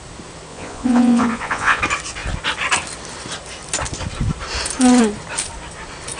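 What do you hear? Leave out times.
Two dogs play-fighting: scuffling and panting.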